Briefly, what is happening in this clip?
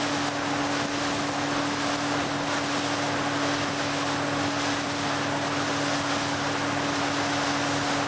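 Tow boat's engine running at a steady towing speed, a constant drone over the hiss of water and wind.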